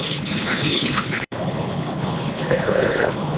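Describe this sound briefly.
Steel ladle stirring watery yogurt in a steel bowl, with liquid swishing and light clinks of metal on metal.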